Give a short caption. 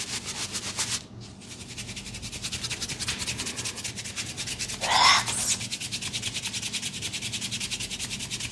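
Hands massaging a man's head.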